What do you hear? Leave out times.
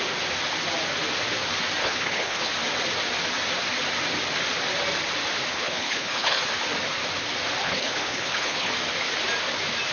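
Water of an indoor decorative waterfall falling in thin streams down a stone wall and over rocks into a pool, a steady even splashing.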